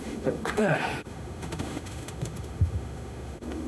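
Light clicks and taps of a toy putter and plastic golf ball on an artificial-turf putting mat, with a low thump near the three-second mark. A brief vocal sound comes about a second in.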